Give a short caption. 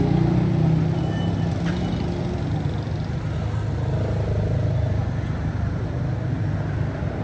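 Street traffic: the steady running of car and motorbike engines and road noise passing close by.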